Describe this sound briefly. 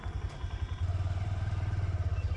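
Motorcycle engine running while riding, a steady low engine beat mixed with road noise.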